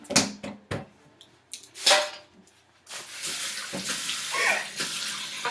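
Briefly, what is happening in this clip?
Coughing and gagging on a dry mouthful of ground cinnamon, with a run of sharp coughs.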